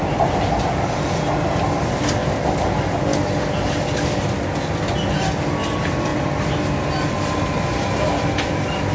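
Chennai Metro train running on an elevated track, heard from inside the passenger car: a steady rumble and rolling noise with a faint whine that drops slightly in pitch as the train slows on its approach to a station.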